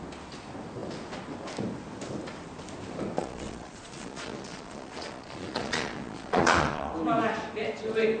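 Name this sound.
cricket bat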